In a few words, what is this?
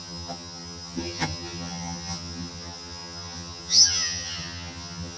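monkey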